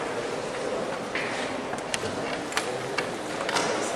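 Marker pen drawing on a whiteboard: a scratchy stroke and several short sharp taps over a steady background hiss.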